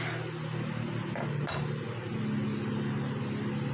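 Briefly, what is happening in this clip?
Kitchen knife chopping vegetables on a plastic cutting board.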